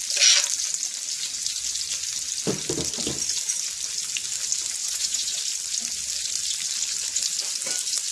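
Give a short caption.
Pounded chili and garlic frying in hot oil in a wok.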